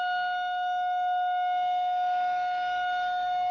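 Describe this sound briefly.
Federal Signal 2001-SRN electromechanical warning siren sounding its steady alert tone at a fixed pitch. The loudness swells and fades slowly as the horn rotates.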